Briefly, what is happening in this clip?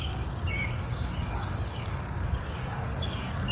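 Outdoor ambience: a steady low rumble with many short, high chirps scattered irregularly throughout, over a thin steady high tone.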